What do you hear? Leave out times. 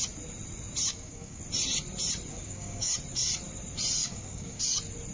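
Night insects calling: a steady high-pitched trill.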